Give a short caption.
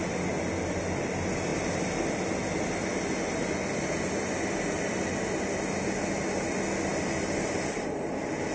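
Steady jet aircraft noise, engine and rushing air, heard from aboard an aircraft flying in formation. The upper hiss dips briefly a few times.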